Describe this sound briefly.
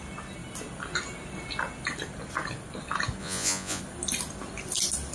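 A person chewing satay and lontong close to the microphone.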